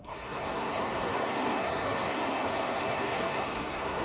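Corded 350-watt electric drill, powered from a 12 V battery through an inverter, starting up and running at speed while boring a hole through thick wood. Its motor pitch sags briefly near the end.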